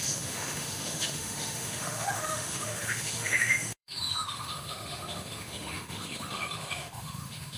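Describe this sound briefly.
Forest birds chirping and calling in short scattered notes.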